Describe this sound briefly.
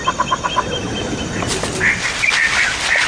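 Animal calls in repeated chattering bouts.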